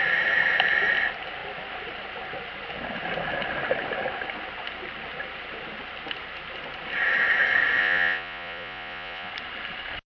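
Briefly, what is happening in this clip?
Scuba diver breathing through a regulator underwater.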